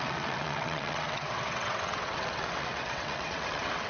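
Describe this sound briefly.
2006 Harley-Davidson Ultra Classic's V-twin engine: a few faint clicks.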